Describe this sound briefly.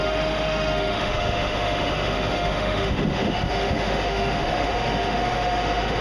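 International Harvester 454 tractor engine running steadily under load while pulling a trailer heaped with dirt.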